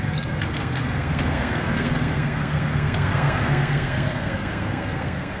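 Steady low background hum, with a few faint clicks about half a second and half a second in.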